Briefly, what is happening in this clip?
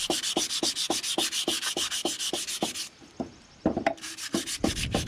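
Tapered bronze plug of an old Wilcox Crittenden seacock being wet-sanded by hand to take off corrosion.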